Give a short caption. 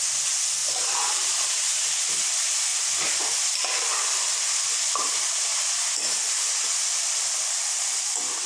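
Boiled peas and potatoes sizzling loudly as they go into hot tomato masala in a karahi.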